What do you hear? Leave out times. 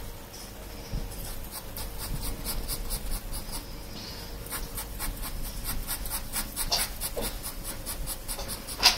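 Pencil scratching on drawing paper in rapid, short repeated strokes, faint.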